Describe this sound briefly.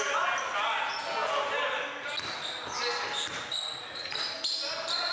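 Basketball bouncing on a hard court floor during a pick-up game, with sneakers squeaking and indistinct player voices, echoing in a large gym hall.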